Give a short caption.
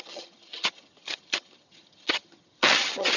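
Close rustling and scraping in wood-shavings bedding, near the microphone.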